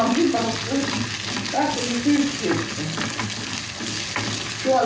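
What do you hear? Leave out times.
Mıhlama (cornmeal, butter and melted cheese) sizzling in a hot metal pot while it is stirred with a wooden spoon, the spoon scraping and knocking against the pot.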